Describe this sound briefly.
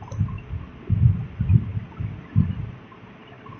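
Flat spatula stirring ground spices into hot ghee in a kadai: a run of dull, irregular low knocks and scrapes, with a faint sizzle of the frying masala underneath.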